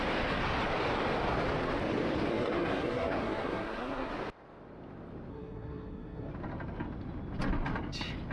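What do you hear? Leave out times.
Ocean surf washing onto a rocky beach with wind on the microphone, a steady rush.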